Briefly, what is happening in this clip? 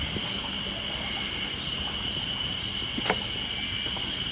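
Insects calling in a steady, unbroken high buzz, with a few scattered sharp clicks.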